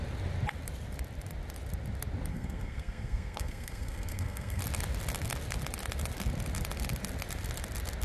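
Wind rumbling on the microphone, with scattered sharp crackles and clicks that come thicker in the second half.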